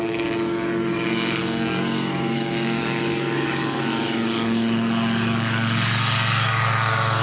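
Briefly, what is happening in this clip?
Flexwing microlight trike's engine and propeller running steadily, the drone changing in pitch at each of several cuts.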